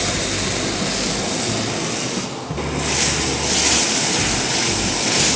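Ginger, garlic, green chilli and tomato paste sizzling in hot ghee and fried onions in a kadai as it is stirred with a wooden spatula: a steady hiss that dips briefly about two and a half seconds in.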